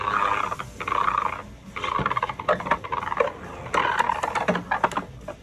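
Two Beyblade Burst spinning tops whirring and scraping across a plastic stadium floor in rough patches, with sharp clicks as they strike each other or the stadium.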